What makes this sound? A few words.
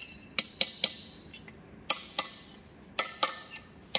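metal tapping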